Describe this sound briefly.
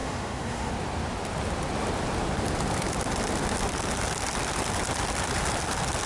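A flock of racing pigeons taking off, their wings flapping in a dense clatter.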